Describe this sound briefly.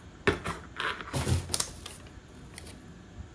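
A cardboard box being unpacked by hand: packing material and plastic refill pouches rustle and crinkle, with scattered taps and knocks as items are lifted out and set down.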